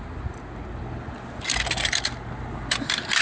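Light clicks and rattles of small hard objects being handled: a quick cluster about halfway through, then two sharper clicks near the end.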